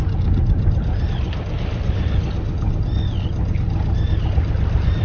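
Steady low rumble aboard a sailing yacht under way, with short chirping bird calls repeating about once a second over it.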